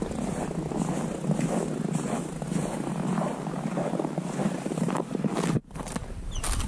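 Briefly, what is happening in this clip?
Footsteps crunching through snow at a brisk walk, with rustle on the handheld microphone.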